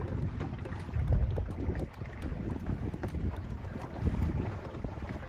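Wind buffeting the microphone in an uneven low rumble, with water washing along the hull of a boat moving through open water.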